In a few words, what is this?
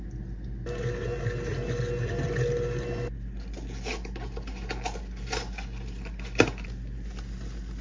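hand mixer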